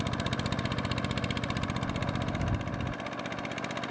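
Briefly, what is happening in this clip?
Single-cylinder Kubota ZT120 diesel engine of a two-wheel walking tractor, running steadily under load as it hauls a trailer of rice sacks through mud and water.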